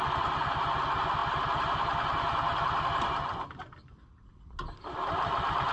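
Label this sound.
golf cart engine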